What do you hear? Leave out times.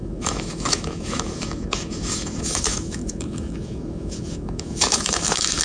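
Light plastic rustling and scratching as a trading card is slid into a clear plastic penny sleeve.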